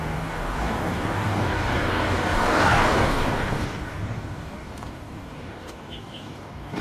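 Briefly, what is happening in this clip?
A car drives off.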